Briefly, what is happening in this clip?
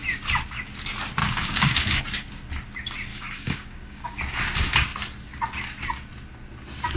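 A chicken clucking softly in short, scattered notes, mixed with irregular scuffing and rustling noises.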